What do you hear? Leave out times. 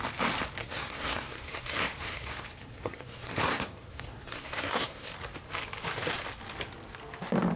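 Plastic poly mailer bag crinkling and rustling in irregular handfuls as it is cut open with a knife and pulled apart.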